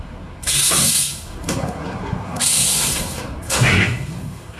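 Pneumatics of a Linh Son glass cutting machine hissing out compressed air in two bursts of about a second each, each starting with a sharp click, with a knock near the end.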